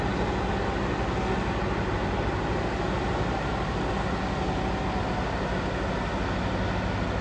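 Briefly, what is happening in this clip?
Caterpillar 988H wheel loader's C18 diesel engine running as the loader drives up a quarry ramp.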